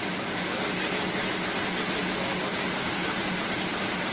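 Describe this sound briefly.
Komori Lithrone L432 four-colour offset printing press running: a loud, steady mechanical clatter with a low hum and a thin high whine.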